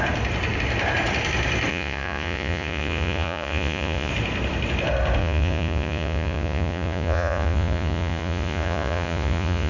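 Space-film soundtrack played over a hall's speakers: a faint steady hum and hiss with a low rumble, and a few irregular mechanical clicks and knocks, the strongest about seven seconds in.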